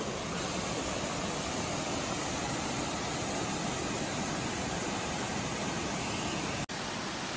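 Waterfall rushing, a steady roar of falling water, with a brief dropout about six and a half seconds in where the recording cuts to another take.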